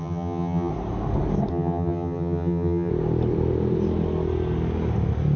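BMW M4's twin-turbo straight-six running as the car drives past and pulls away, a steady engine note that grows a little louder near the end.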